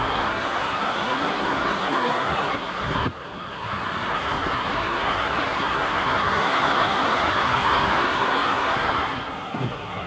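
Wind-driven surf breaking on a lakeshore, a steady roaring wash, with strong wind buffeting the microphone. It drops off sharply about three seconds in, swells back up, and falls away again near the end.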